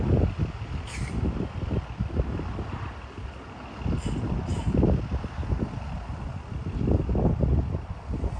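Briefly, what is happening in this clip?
School bus engine running as the bus pulls up and stops.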